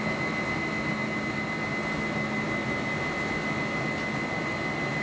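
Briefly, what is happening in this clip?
Steady cabin noise inside a Boeing 747-400 climbing out, heard from a window seat over the wing: the unbroken rush of its Pratt & Whitney PW4056 turbofans at climb thrust, with a constant high fan whine and a low hum under it.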